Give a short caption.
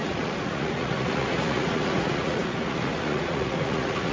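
Steady rain falling on a window, an even hiss of water with a faint steady hum beneath it.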